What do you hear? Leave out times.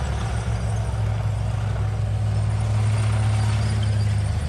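Heavy tank engines rumbling as tracked armoured vehicles drive past, with the high squeal of their steel tracks coming and going over the rumble.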